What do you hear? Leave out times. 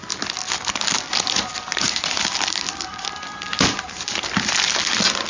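Plastic shipping mailer bag and its packing tape being torn and crinkled by hand as they are pulled off a cardboard box, with three sharper, louder crackles.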